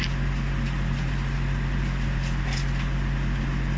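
Steady low mechanical hum with a light hiss, a few faint ticks about two seconds in.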